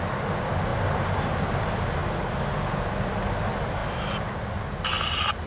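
Diesel-electric locomotive 2348 of the Cuyahoga Valley Scenic Railroad running with a steady low rumble as it rolls slowly in with its train. About five seconds in, a brief burst of noise from a scanner radio cuts in.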